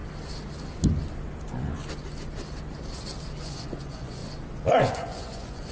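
A dog barking: one loud, sharp bark about four and a half seconds in, with a shorter bark at the very start and a brief knock half a second in.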